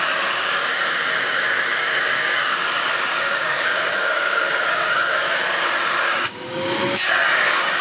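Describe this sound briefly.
Sebo Airbelt C3 Power cylinder vacuum cleaner running, a steady rush of air that is louder than the motor.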